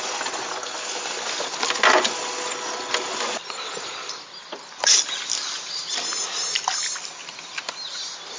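Rustling and knocking of gear being handled in a small boat, with one loud sharp knock about two seconds in and another short loud burst a few seconds later.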